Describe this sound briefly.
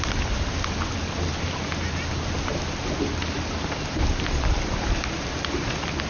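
Irregular patter of drops ticking on a surface, scattered single ticks over a steady low rumble.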